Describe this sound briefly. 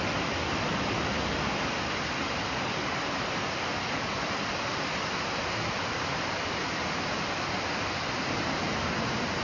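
A wide waterfall on the Genesee River rushing steadily, an even, unbroken wash of falling water.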